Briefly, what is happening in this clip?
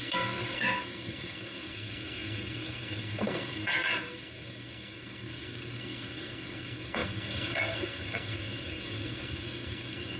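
Wooden spoon scraping and knocking against a metal pot and a plate as lobster tails and buttered baby potatoes are spooned out.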